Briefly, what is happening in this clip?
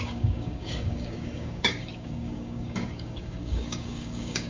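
Tableware clinking during a meal: scattered light clicks and taps of utensils and food against plates and bowls.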